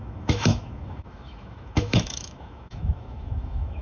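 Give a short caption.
Three arrows shot in turn from a hunting bow, each striking a straw-bale target with a sharp hit.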